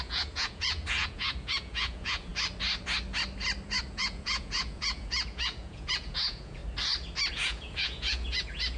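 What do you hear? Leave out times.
Bold-striped tit-babblers (ciung air coreng) calling.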